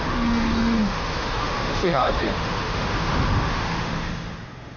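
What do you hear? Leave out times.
Car road noise heard inside the cabin while driving: a steady rushing of tyres and wind.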